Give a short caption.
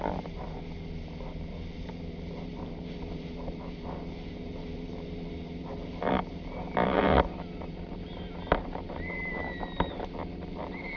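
Motorboat engine running steadily at speed, with wind and water rush over it and scattered knocks and thumps.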